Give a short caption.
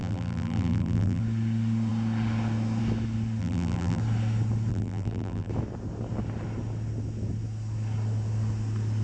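Twin Pratt & Whitney Canada PT6A-60A turboprop engines of a Beechcraft King Air 350 powering up for takeoff.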